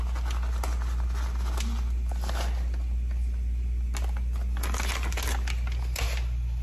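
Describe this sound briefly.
A spoon stirring and scraping a rice-and-ground-meat stuffing in a cast iron skillet.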